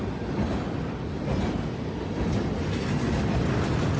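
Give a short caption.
Freight train of double-stack container well cars and autorack cars rolling past at close range: a continuous rumble and rattle of the cars, with steel wheels clicking over the rail joints again and again.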